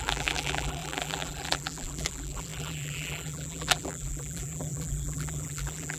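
Insects buzzing steadily at a high pitch over a low steady hum, with scattered light clicks and taps, the sharpest about three and a half seconds in.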